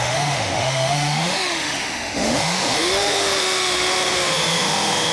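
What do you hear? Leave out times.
Two-stroke petrol chainsaw cutting through a thick tree limb, its engine speed rising and sagging as the chain bogs in the wood.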